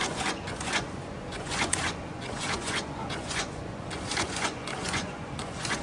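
LX-668ZZ double-needle shoe upper-and-sole sewing machine stitching a rubber sole to a fabric upper: a steady motor hum with irregular mechanical clicking from the needle mechanism.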